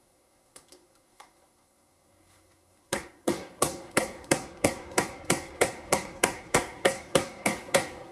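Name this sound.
tool tapping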